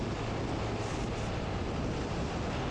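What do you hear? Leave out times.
A road vehicle driving.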